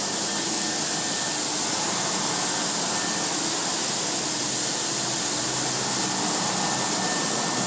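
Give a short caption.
Steady whooshing hiss of a CNC machine setup running.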